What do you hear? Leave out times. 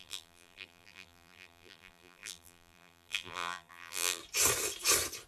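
Close-up wet mouth sounds of eating: chewing, lip-smacking and small clicks.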